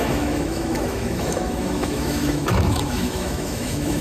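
A large shrink-wrapped cardboard flat-pack furniture box being hauled off a shelf, with one short loud thump about two-thirds of the way through over a low steady background hum.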